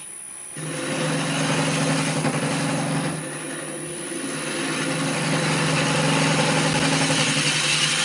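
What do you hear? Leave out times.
Wood lathe running with a steady motor hum while a gouge cuts across the face of a spinning wooden blank, a rough scraping rush of the cut laid over the hum.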